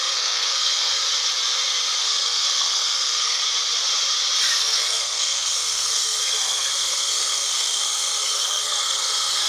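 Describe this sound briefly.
Sawmill band saw cutting lengthwise through a teak plank: a loud, steady hissing whine of the blade in the wood, with a couple of faint knocks.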